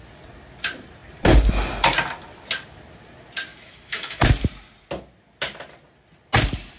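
Suppressed AR-style rifle firing about a dozen shots at an uneven pace, starting about half a second in; a few reports are much louder than the rest.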